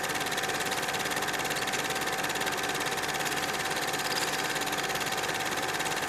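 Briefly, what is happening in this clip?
Steady mechanical whir with a constant hum tone, unchanging throughout.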